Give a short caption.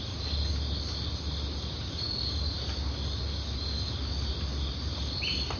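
A steady chorus of crickets and other insects chirping in a fast pulsing rhythm, with a few short chirps a handful of times and a low rumble beneath.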